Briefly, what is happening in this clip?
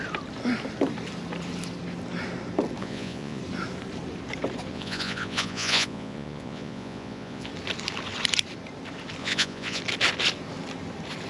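Magnet-fishing rope being hauled in by gloved hands.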